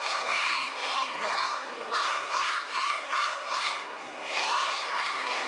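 A chorus of children's voices shouting lines loudly in unison, in short phrases with brief dips between them.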